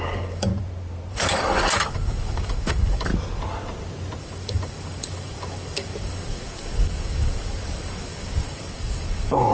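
Hand tool scraping and prying at a spiral nail and broken wedge in the eye of an axe head, metal grating on metal and wood. There are two loud scrapes about one and a half seconds in, then light clicks and taps, and another scrape of noise near the end.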